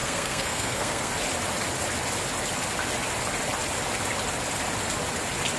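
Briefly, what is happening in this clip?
Steady rain falling, an even continuous hiss of drops that does not change.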